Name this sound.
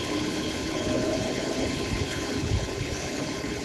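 electric train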